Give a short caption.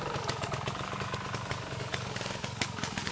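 Trial motorcycle engine revving up and down in repeated throttle bursts as it works through a section, with scattered knocks and clatter.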